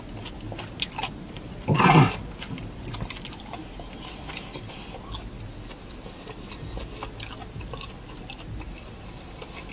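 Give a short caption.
Close-up chewing and biting of takeout food, vegan fried chicken among it, with a few short, sharper crunches or knocks scattered through.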